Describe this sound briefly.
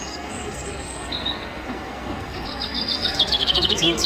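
A small songbird singing: faint high chirps early on.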